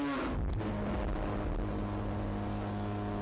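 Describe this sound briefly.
Very loud, noisy background sound of a motor-like din, deliberately laid over the video as an annoying background track.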